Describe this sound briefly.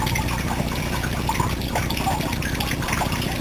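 A shower running steadily, the spray falling and splashing on a person standing under it, with scattered small splashes throughout.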